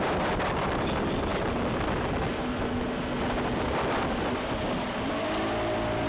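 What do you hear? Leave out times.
Motorboat engine running at speed, with water rushing past the hull and wind buffeting the microphone.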